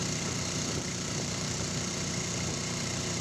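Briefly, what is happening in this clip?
Motorcycle engine of a tricycle running steadily under way, heard from the sidecar along with road noise.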